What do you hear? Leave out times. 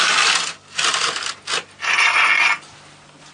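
Metal baking tray of sausages scraping and grating across the brick hearth of a wood-fired masonry oven as it is pushed in: a short scrape.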